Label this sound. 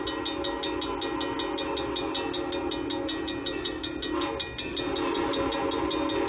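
steam train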